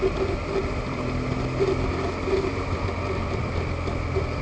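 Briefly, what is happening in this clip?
Vehicle engine running steadily while driving, its pitch stepping up and down a few times as the speed changes.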